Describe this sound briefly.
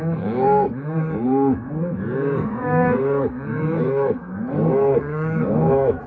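Cattle mooing and bawling continuously, many overlapping calls one after another with no pause.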